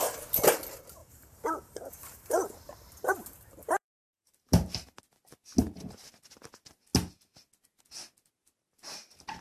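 A dog barking: a loud burst, then four short pitched barks. After that, a few short knocks and scuffs, about one a second, as a husky noses at a wall mirror.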